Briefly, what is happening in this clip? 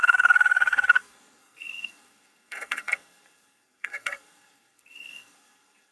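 Male rosefinch × canary mule singing.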